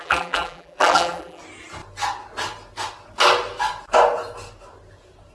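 Irregular sharp metallic knocks and clanks, about ten in all with a short ring after each, as a light-gauge galvanised steel C-channel is set against a tiled wall and fastened with a screwdriver; the loudest strikes come about half a second in and again midway.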